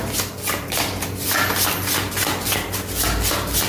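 A deck of tarot cards shuffled by hand: a fast, faint run of card flicks and clicks.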